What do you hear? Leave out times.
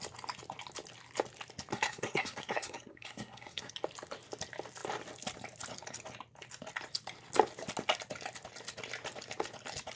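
A dog eating soft pulled pork and mashed squash and potatoes from a bowl.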